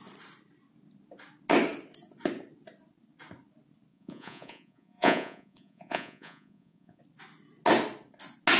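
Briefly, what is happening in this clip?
Spot welds fired through the electrodes of a ZBU-4.2 hand-held electrode holder pressed onto thin metal strip, each press tripping the holder's built-in microswitch in place of a foot pedal.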